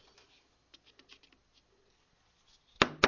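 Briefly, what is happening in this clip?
A wood chisel held upright is tapped into a gunstock to chop in the outline of a flintlock lock's bridle mortise.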